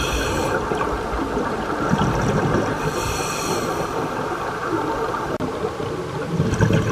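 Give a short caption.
Underwater scuba breathing through a regulator, with several gushes of exhaled bubbles over a steady rushing wash of water noise.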